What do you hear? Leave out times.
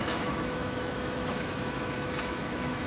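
Horizontal hydraulic baler's electric motor and hydraulic pump running with a steady hum.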